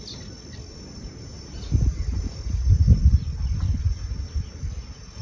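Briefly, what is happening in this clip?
Outdoor ambience.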